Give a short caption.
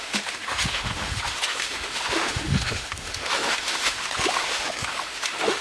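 Bare feet wading through shallow muddy floodwater: irregular sloshing and squelching steps with scattered splashes, a few heavier thuds of feet plunging into the mud.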